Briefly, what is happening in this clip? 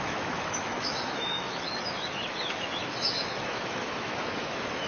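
Outdoor ambience.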